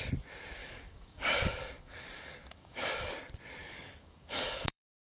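A runner's heavy breathing: a loud, rushing breath about every one and a half seconds, cut off suddenly near the end.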